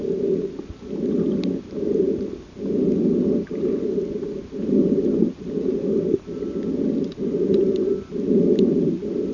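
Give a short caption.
Muffled underwater noise picked up by a submerged camera.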